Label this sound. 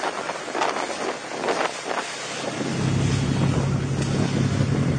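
boat engine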